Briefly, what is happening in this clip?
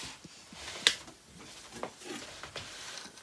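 Handling noises: cloth rustling and a scatter of light clicks and knocks.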